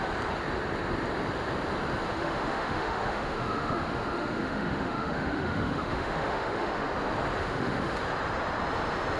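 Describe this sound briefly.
Onboard audio of an FPV model plane in flight.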